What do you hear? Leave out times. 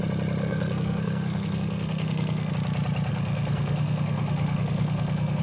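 Volvo Penta 2003 three-cylinder marine diesel idling steadily with an even, rapid firing beat.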